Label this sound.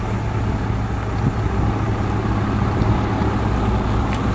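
heavy machinery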